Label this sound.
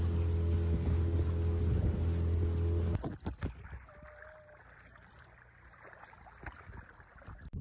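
boat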